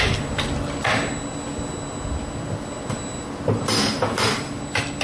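Keystrokes on a Commodore 64 keyboard: a couple of single key clacks about a second apart, then a quicker cluster of keypresses near the end, over a faint steady hum.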